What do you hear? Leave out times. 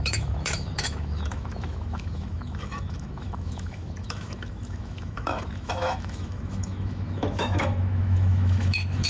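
Metal ladle clinking and scraping against a stainless steel cooking pot as soup is stirred, in irregular knocks over a steady low background.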